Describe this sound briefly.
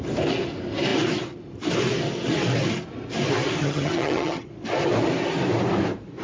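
Tunnel car wash cloth brushes and water spray hitting the car's body, heard from inside the cabin: a steady wash of noise.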